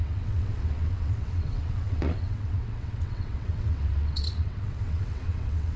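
Steady low hum, with one sharp click just over one and a half seconds in and a faint tick about four seconds in, from hand work on engine intake parts.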